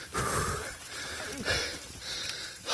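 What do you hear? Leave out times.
Mountain biker breathing hard while riding over a muddy trail.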